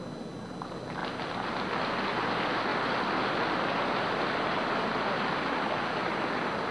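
Audience applauding in a large gym, swelling about a second in and holding steady.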